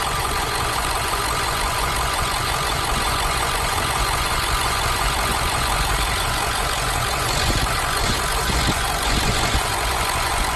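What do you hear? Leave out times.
Ford 7.3 Power Stroke V8 turbo-diesel idling steadily with its oil fill cap off. A few brief light knocks come through over the engine.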